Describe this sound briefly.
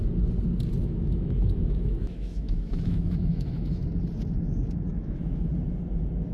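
Steady low rumble of road and engine noise heard from inside a moving car's cabin.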